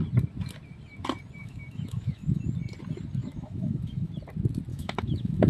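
Open fire of dry leaves and sticks burning, the flames fluttering with scattered crackles and a few louder snaps.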